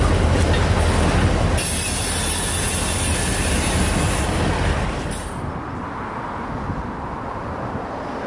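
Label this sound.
freight train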